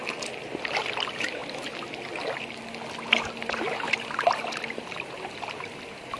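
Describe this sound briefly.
Feet wading through shallow seawater.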